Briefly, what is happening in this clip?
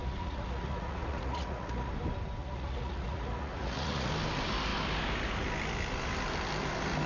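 Road traffic heard from a moving bicycle, with rumble and hiss.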